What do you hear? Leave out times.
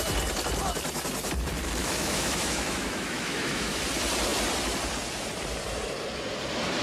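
Sustained, dense automatic gunfire from a war-film battle soundtrack, continuous and loud, over a steady low rumble.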